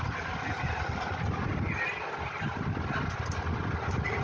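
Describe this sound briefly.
Street traffic: motor vehicles running by.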